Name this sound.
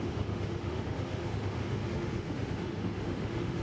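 train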